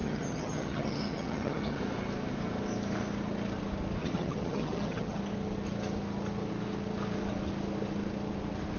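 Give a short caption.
Motorboat engine running at a steady, unchanging pitch.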